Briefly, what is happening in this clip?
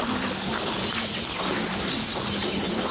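Woodland birds singing and calling: many short chirps and quick whistled phrases, scattered through, over a faint outdoor hush, with a few soft knocks and rustles.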